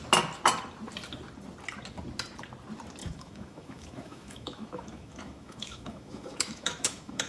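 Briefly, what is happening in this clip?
Metal spoon clinking against ceramic bowls and plates while eating, in scattered sharp clinks.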